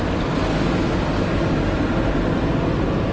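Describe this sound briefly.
Tractor engine running steadily, heard from inside the cab as the tractor drives across the stubble.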